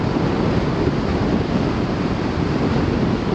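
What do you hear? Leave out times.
Wind buffeting the microphone over the steady tyre and road noise of a vehicle driving at speed.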